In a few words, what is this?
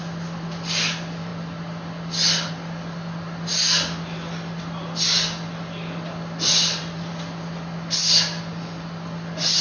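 breathing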